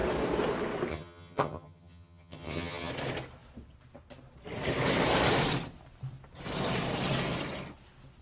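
Vertically sliding chalkboard panels being pushed and pulled along their tracks. Four runs of rattling noise, each about a second long, the loudest about five seconds in, with a sharp knock between the first two.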